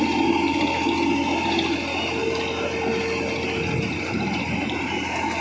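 A tractor engine runs steadily while driving a towed automatic brick-making machine, giving a steady rushing noise with a constant whine. A second, higher tone comes in for about a second and a half in the middle.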